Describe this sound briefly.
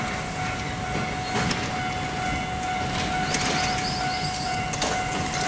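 Freight train of covered wagons rolling slowly while shunting: a low rumble of wheels on rail.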